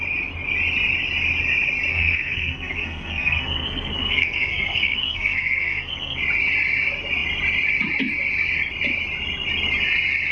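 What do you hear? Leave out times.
Large Tata Hitachi hydraulic excavator's diesel engine running under load as it digs, a low steady rumble.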